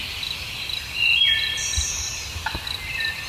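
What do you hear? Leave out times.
Several birds calling in woodland.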